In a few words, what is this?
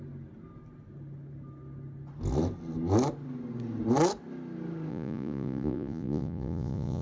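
car exhaust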